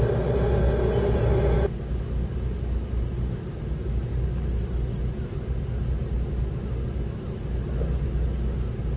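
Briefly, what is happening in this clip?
Heavy diesel engines running.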